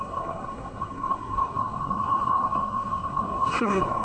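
A faint, steady high-pitched tone over a low hum, with a brief voice sound near the end.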